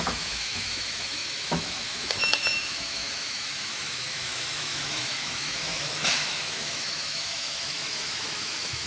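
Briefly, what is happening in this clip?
Small electric RC helicopter hovering, its motor and rotors giving a steady high-pitched whine.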